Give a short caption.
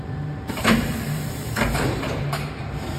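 Dugard Eagle 850 vertical machining centre running a program: a steady machine hum with a wavering low drone as its axes move the spindle head.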